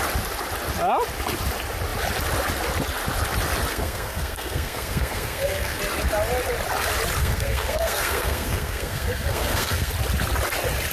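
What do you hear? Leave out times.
Wind buffeting the microphone in an uneven low rumble over the steady rush of a shallow river flowing over stones.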